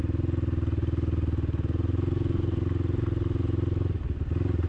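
Dirt bike engine running steadily under the rider, with a fast, even pulse. About four seconds in the engine sound drops briefly as the throttle eases off, then picks up again.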